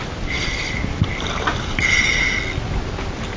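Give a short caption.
Spinning reel whirring in about three short bursts while a hooked fish is played on a bent rod.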